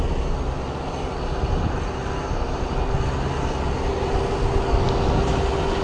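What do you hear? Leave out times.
Kubota M6040SU tractor's diesel engine running steadily under load as the tractor pulls through deep mud.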